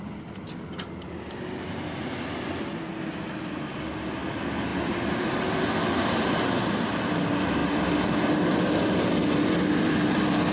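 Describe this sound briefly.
A heavy dump truck passing close by.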